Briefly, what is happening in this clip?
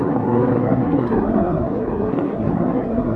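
Kawasaki KLR650 single-cylinder engine running at a steady cruising speed, mixed with wind noise on a helmet-mounted camera. The sound holds at an even level throughout.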